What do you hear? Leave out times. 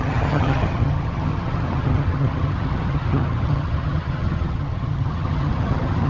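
Steady low rumble of a car driving, engine and tyre noise together.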